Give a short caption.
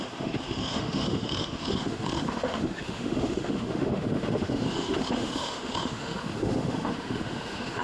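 Kubota M6040SU tractor's four-cylinder diesel engine running as the tractor works a dozer blade through soil, its note rising and falling with load.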